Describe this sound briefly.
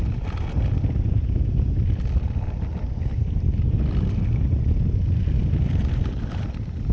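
Wind rushing over an action camera's microphone on a fast-moving downhill mountain bike, a loud steady rumble, with tyres crunching over gravel and short knocks and rattles from the bike over the bumps.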